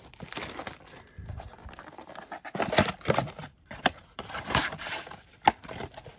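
Cardboard and foil trading-card packaging being torn open and crinkled in irregular rustling bursts: a blaster box of card packs being opened. A sharp click about two-thirds of the way through is the loudest sound.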